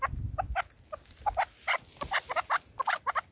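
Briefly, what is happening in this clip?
Chukar partridge calling: runs of short, repeated clucking notes.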